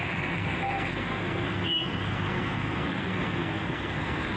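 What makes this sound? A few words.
diesel engine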